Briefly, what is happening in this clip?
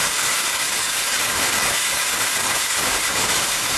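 Cut 50 ST plasma cutter cutting 6 mm stainless steel at 20 amps.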